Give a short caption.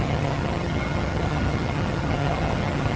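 Continuous machinery noise in a chemical tanker's engine room.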